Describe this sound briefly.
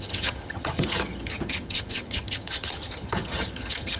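Foam ink blending tool dabbed repeatedly on an ink pad and onto a small piece of cardstock.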